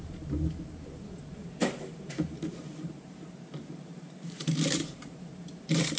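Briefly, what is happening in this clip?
Kitchen knife chopping celery on a plastic cutting board.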